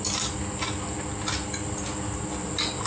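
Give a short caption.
Eating sounds: chewing, with scattered light clicks and taps of chopsticks and a metal spoon against the bowls, over a steady background hum.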